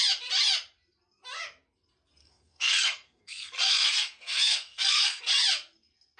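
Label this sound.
parrot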